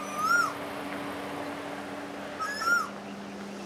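Two short animal calls, each rising then falling in pitch, about two and a half seconds apart, over a steady low hum.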